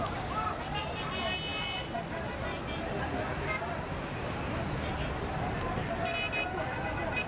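Busy street: many voices talking at once over traffic noise, with car horns sounding briefly about a second in and again near the end.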